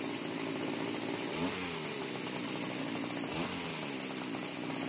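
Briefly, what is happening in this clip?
Small two-stroke weed eater engine on a gas-converted Razor mini dirt bike, running steadily.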